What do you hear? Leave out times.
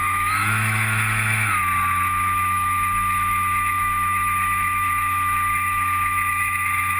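Kyosho Stratus 2000 radio-controlled model plane, heard from its onboard camera.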